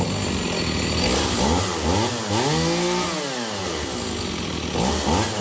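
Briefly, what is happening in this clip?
Shindaiwa 393, a 39cc two-stroke chainsaw, idling.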